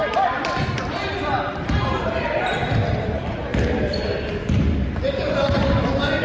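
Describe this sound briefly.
Basketball bouncing on a hardwood gym floor during play, with indistinct voices of players and spectators throughout, echoing in a large gym.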